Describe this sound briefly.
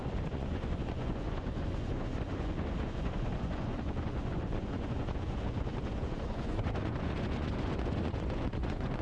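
Bell UH-1 Huey helicopter in flight, heard from inside its cabin: a loud, steady rush of engine and rotor noise mixed with wind buffeting the microphone.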